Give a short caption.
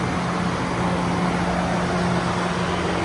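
Steady machine hum with a hiss over it, like shop ventilation or equipment running.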